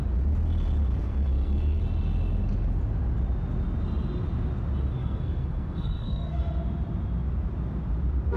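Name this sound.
car horn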